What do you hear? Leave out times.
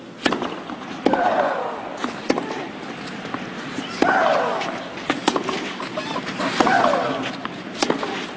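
Tennis rally on a clay court.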